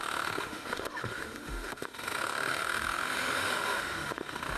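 Off-road ATV buggy's engine running and pulling hard through mud, with several sharp knocks and thuds from the rough, puddled track.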